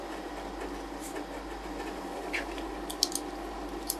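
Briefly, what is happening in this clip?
Steady hum of an Ultratec ICR 2450 roll ice cream machine running, with scattered light clicks and scrapes as a spatula lifts frozen ice cream rolls off the steel cold plate and sets them in a paper cup.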